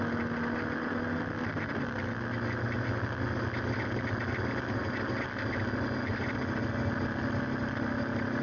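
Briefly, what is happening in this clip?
Haynes Roadster kit car's 1800 engine running under load at track speed, heard onboard the open car through heavy wind noise.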